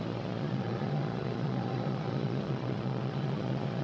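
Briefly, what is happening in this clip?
Single-engine light plane's piston engine and propeller droning steadily, heard from inside the cockpit in flight.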